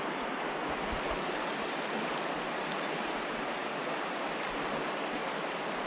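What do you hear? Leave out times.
Steady rush of a creek's flowing water, an even hiss that does not change, with a few faint high ticks here and there.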